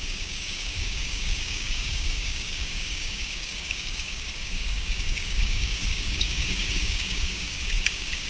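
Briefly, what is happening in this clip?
Steady outdoor ambience picked up by a trail camera's microphone: an even high-pitched hiss over a low, uneven rumble.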